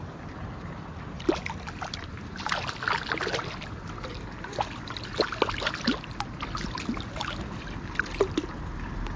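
River water running, with a run of irregular sharp splashes and sloshes in the water.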